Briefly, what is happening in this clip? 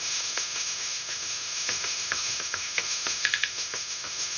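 Kimchi fried rice sizzling in a frying pan over a raised gas flame, stirred and scraped with a wooden spatula: a steady frying hiss with scattered light scraping clicks.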